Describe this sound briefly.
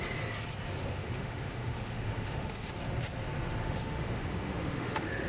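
Busy street-stall ambience with a steady low hum of traffic and voices.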